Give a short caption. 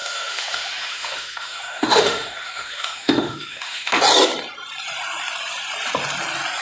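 Fern shoots sizzling in an aluminium wok while a metal spatula stirs them, knocking and scraping against the pan a few times.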